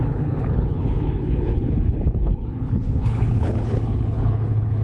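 Wind buffeting the microphone in a steady low rumble while a cast net is thrown, with a light splash about four seconds in as the net lands on the water.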